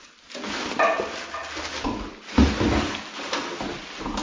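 Plastic film and cardboard packaging being crinkled and pulled off a new stainless steel sink: irregular rustling and crackling, loudest a little over halfway through.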